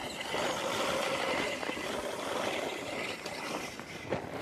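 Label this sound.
ambience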